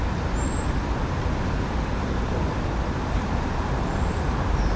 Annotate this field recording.
Soundscape next to Bratislava´s Lafranconi bridge